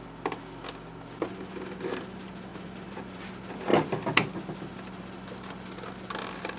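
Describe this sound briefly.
Handling noise of a Philips 22HR541 speaker's rear amplifier panel being worked loose and pulled out of its wooden cabinet: scattered knocks, clicks and scrapes.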